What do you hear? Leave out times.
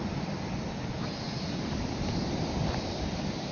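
Open-air ambience: a steady low rumble with faint high chirping that comes and goes.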